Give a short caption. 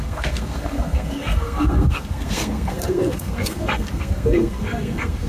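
Pigeons cooing in short, low, repeated calls.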